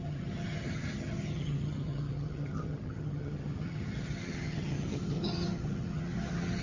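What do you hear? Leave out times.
Street traffic.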